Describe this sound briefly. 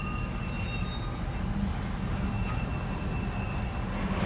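Norfolk Southern manifest freight train's covered hopper cars rolling past, steel wheels squealing on the rails in a steady high tone, with shorter squeals coming and going over the low rumble of the cars.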